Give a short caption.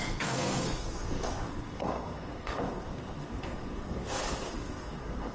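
Plates and utensils being handled and set down on a kitchen counter, with scattered knocks, clinks and rustling.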